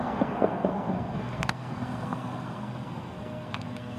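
Outdoor ambience recorded on a Panasonic Hi8 camcorder: a steady low hum under a haze of background noise, which swells over the first two seconds. A few sharp clicks follow, a pair about halfway through and the loudest near the end.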